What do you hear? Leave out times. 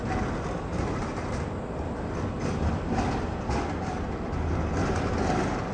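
A pair of coupled Tatra T3SUCS trams passes close by, a loud steady rolling rumble with a faint whine that rises and falls.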